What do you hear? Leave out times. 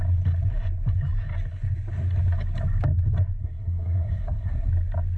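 Bangka outrigger boat being pushed and poled through shallow water: irregular splashes and knocks of hull and pole over a steady low rumble.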